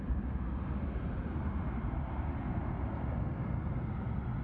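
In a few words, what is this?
jet engine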